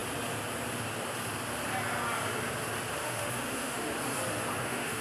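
Indistinct background talk among several people over a steady room hum, with no clear impacts or clashes.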